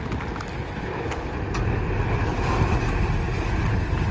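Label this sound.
dump truck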